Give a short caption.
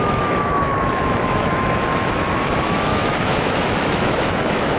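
Wind noise rushing over the onboard camera's microphone of a brushless electric RC plane in flight, with the motor's thin whine.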